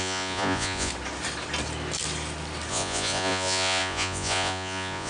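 Hands handling a beige plastic Amiga A590 casing part on a desk: a sharp knock about half a second in, another click a little later, then light scattered ticks and crackles as the fingers work at its surface.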